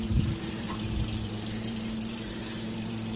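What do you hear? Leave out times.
Truck engine running at low revs as the truck, loaded with cut tree branches, pulls slowly away, a steady low hum.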